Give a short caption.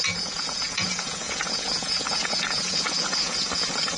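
A pot of pork and cabbage soup simmering, with a few sharp pops from the bubbling broth. Behind it runs a steady, rapidly pulsing high-pitched trill.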